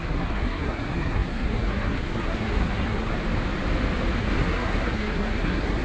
Nanjing Fuxing Station, Taipei City - Walking into the MRT station
Walking on the road, Traffic Sound, Walking into the MRT station
Songshan District, Taipei City, Taiwan, 2 May 2014